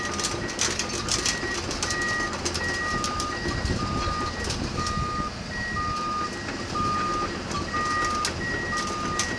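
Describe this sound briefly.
Komatsu PC200-10 hydraulic excavator running and moving.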